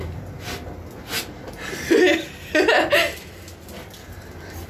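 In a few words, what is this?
voice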